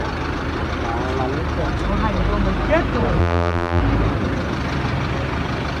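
A vehicle engine running steadily at idle with street traffic around it, and several people talking quietly in the background.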